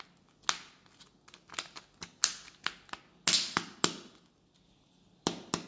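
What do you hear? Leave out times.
Fingers handling a foil-wrapped plastic toy surprise egg: about a dozen sharp clicks and taps in irregular clusters.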